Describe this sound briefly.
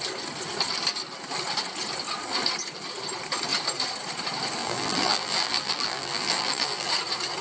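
Rotary hay tedder working behind a tractor, turning dry hay: its spinning rotors, tine arms and gears rattle and clatter steadily.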